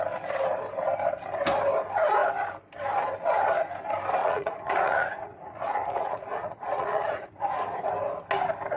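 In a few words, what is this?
ladle stirring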